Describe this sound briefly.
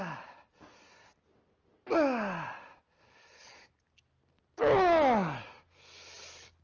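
A man breathes forcefully through a set of dumbbell chest flies.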